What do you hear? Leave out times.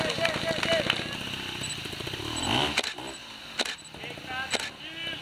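Trials motorcycle engine revving in repeated short bursts of throttle as the bike is ridden over rocks.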